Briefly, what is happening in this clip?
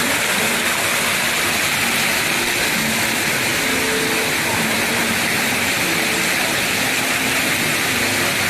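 Several fountain jets spraying up and falling back onto a pond, a steady, even splashing of water.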